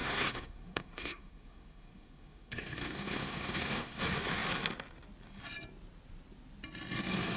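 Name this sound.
kinetic sand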